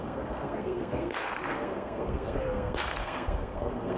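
Two blank-pistol shots about a second and a half apart, sharp cracks with a short echo, of the kind fired to test a dog's gun-sureness during heelwork.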